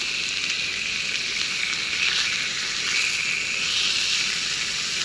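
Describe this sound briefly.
Fish fillets sizzling steadily as they fry in grease in a small skillet.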